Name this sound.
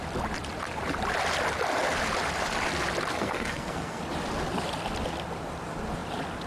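water splashing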